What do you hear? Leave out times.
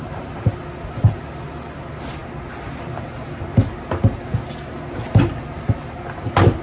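Corn masa being kneaded and beaten by fist for gorditas: about a dozen irregular dull thumps and knocks.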